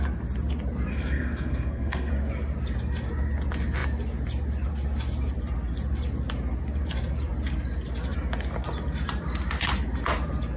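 Light, scattered clicks and taps of photocards in plastic sleeves being handled and sorted, with two sharper clicks a little before the end.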